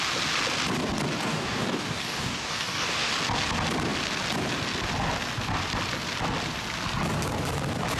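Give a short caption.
Fireworks grand finale: aerial shells bursting in such quick succession that the bangs run together into one continuous din, with many small sharp cracks through it.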